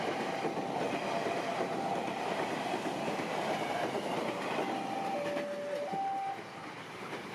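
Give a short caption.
Electric commuter train (KRL EMU) running past close by, a dense rolling rumble with wheels clacking over the rail joints.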